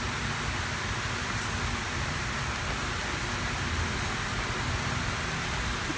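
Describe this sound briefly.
Steady low rumble with a faint hiss of background noise, with no distinct events.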